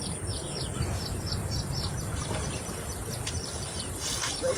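High-pitched chirping, repeating a few times a second, over a steady low outdoor rumble. Near the end, a brief sharp splash as a hooked fish is scooped into a landing net.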